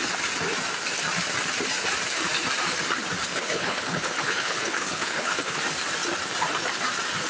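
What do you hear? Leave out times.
Heavy hailstorm: hailstones pelting the ground and leaves in a dense, continuous patter of countless small impacts.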